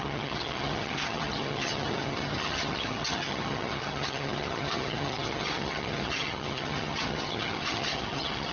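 Freight train of cement tank wagons rolling steadily past, a continuous rumble with repeated sharp wheel clicks on the rails.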